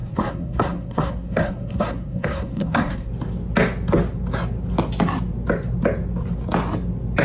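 Chef's knife chopping roasted poblano peppers on a wooden cutting board: a steady run of sharp knocks, about three a second.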